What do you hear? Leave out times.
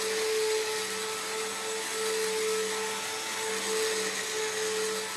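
Bissell CleanView PowerTrak 6590 upright vacuum running loudly on carpet: a steady motor tone over rushing air, its loudness wavering slightly as it is pushed back and forth.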